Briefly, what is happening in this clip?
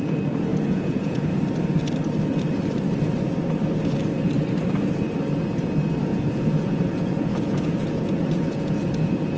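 Airbus A319-112's CFM56 turbofan engines at takeoff thrust, heard inside the cabin over the wing: a steady, loud engine noise with faint steady whining tones above it, through the takeoff roll and climb-out.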